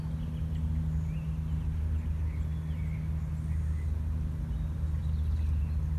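Outdoor ambience: a steady low hum, with faint short bird chirps scattered over it.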